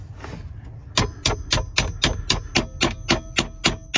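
Small hammer tapping a metal hinge rod through a pickup's center console lid. There are eleven quick, even taps, nearly four a second, starting about a second in, each with a short metallic ring.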